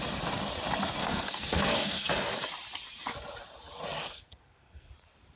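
Rushing noise of a mountain bike riding dirt jumps, tyres on packed dirt, loudest about one and a half seconds in, then fading and dropping to near silence about four and a half seconds in.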